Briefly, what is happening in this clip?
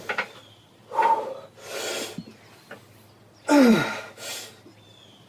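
A weightlifter's forceful breathing and strained grunts under a maximal 420-pound bench press.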